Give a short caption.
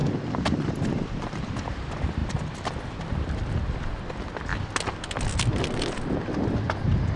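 Footsteps of people running on pavement, a busy run of footfalls, with wind rumbling on the microphone.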